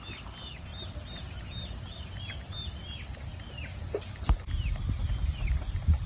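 A bird chirping over and over: short high notes that each fall in pitch, about three a second. About four and a half seconds in there is a sharp knock, and after it a low rumble sits under the chirps.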